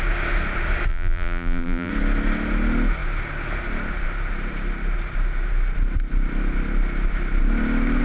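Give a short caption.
Enduro motorcycle engine running, revving up in short bursts again and again between steadier stretches, under a constant rumble and rush of ride noise.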